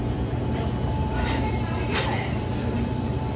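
A steady low hum of kitchen machinery, with a few faint clicks and scrapes as a spoon works in a stainless steel mixing bowl, the clearest about halfway through.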